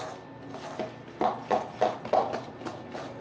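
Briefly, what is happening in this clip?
A metal spoon clinking and scraping against a stainless steel mixing bowl while flour is stirred into beaten egg and sugar.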